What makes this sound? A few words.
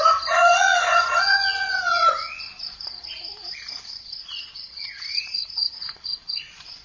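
rooster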